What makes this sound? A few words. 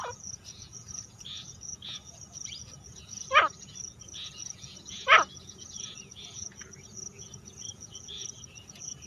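francolin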